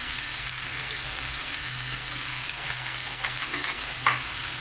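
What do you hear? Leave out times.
Chopped tomatoes and green chillies frying in oil in a pan, a steady sizzle.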